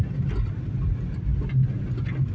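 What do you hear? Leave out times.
Car cabin noise while driving on an unpaved dirt road: a steady engine and tyre rumble, with a few short knocks from the bumps.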